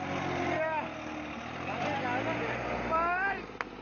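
Massey Ferguson tractor's diesel engine running steadily, with its rear wheel dug into loose sandy soil as it is stuck; people's voices are loud over the engine.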